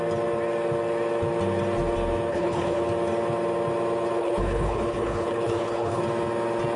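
de Havilland Canada DHC-2 Beaver floatplane's nine-cylinder Pratt & Whitney R-985 radial engine running steadily at idle, an even engine hum with no change in pitch or level.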